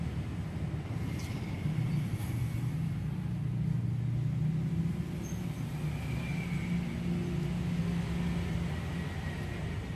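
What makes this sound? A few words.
rumble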